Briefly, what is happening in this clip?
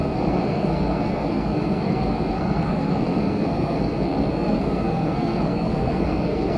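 Airliner's jet engines running steadily at low power before the takeoff roll, heard from inside the cabin as an even hum and rush with a faint high whine.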